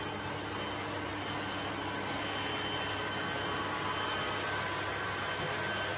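Robot vacuum cleaner running: a steady whirring hiss with a faint high-pitched whine.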